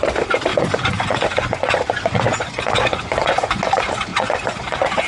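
Hoofbeats of a pair of carriage horses trotting on a dirt lane: a quick, uneven patter of strikes as the two horses' footfalls overlap.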